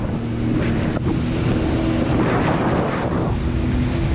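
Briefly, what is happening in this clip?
Jet ski engine running at speed, a steady drone under loud wind buffeting on the microphone and hissing spray.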